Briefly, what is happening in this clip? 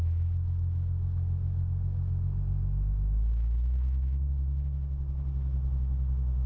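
Nissan 350Z's 3.5-litre V6 engine running under way as a low, steady drone.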